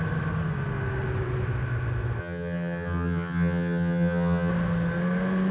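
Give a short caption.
2000 Ski-Doo Summit 800 snowmobile's two-stroke twin engine running under way.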